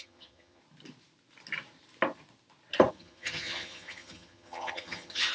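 A hardcover picture book being handled: several light taps and knocks, the loudest about three seconds in as it is set down on a wooden book stand, then paper rustling as a page is turned near the end.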